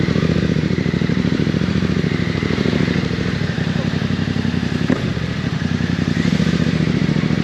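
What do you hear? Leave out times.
Yamaha Tracer 7's 689 cc parallel-twin engine idling steadily.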